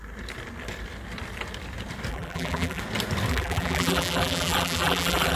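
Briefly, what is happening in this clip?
HO-scale model electric locomotive and coaches running on sectional track: a fast, even clatter of small wheels over rail joints with a low motor hum.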